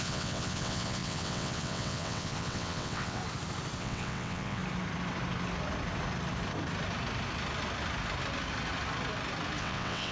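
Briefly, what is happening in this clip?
A motor running steadily with a low hum, among general workshop noise.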